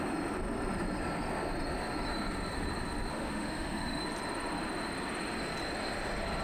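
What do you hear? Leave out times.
T-38 Talon jet trainers' twin General Electric J85 afterburning turbojets running at takeoff power as the jets roll down the runway. A high turbine whine glides down in pitch as each jet passes.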